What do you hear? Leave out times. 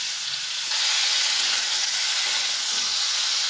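Okra, onions and spice masala sizzling in an aluminium kadai while a metal spatula stirs and scrapes them round the pan.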